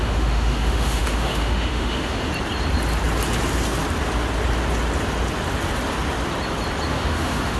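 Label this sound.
outdoor ambience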